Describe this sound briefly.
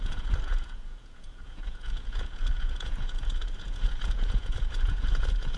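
Mountain bike riding fast down a dirt trail: wind rumbling on the camera microphone, tyres rolling over dirt and sand, and the bike rattling and knocking over bumps.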